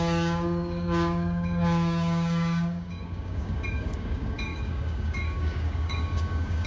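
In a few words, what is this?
diesel locomotive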